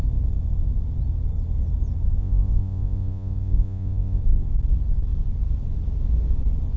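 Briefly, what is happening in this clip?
Steady low rumble of the car's tyres and engine heard from inside the cabin while driving.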